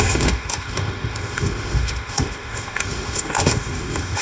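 Light clicks and small rattles of handling gear while unhooking a fish: fish grips and a hooked soft-plastic lure worked over a landing net, with one sharper click about three and a half seconds in. The sound cuts off suddenly just before the end.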